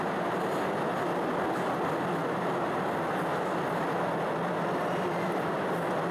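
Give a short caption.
Open-carriage cave tourist train running steadily along its track: a continuous rumble of wheels and carriages, heard from on board.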